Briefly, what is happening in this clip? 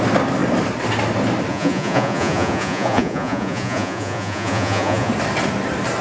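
Bowling alley din: bowling balls rolling down the lanes in a steady rumble, with sharp clatters of pins being struck several times.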